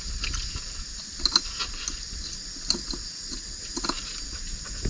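Trammel net being hauled by hand over the side of a dugout canoe: irregular knocks and scrapes of the net and hands against the hull, about one a second, over a steady high chorus of night crickets.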